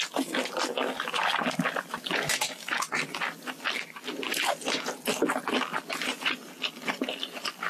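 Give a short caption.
A person chewing and crunching spicy malatang hot pot close to an ASMR microphone: a dense, irregular run of wet mouth clicks and crunches.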